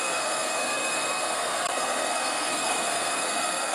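A model jet turbine running steadily: an even rushing hiss with a thin high whine held on one pitch.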